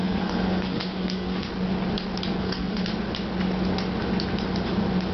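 Two kittens lapping milk from bowls: an irregular run of small wet clicks, several a second, over a steady low hum.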